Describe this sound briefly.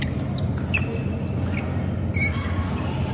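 Badminton doubles rally: sharp racket-on-shuttlecock hits and short squeaks of court shoes on the mat, over a steady low hall rumble.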